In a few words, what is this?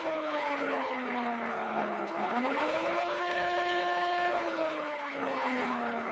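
air raid siren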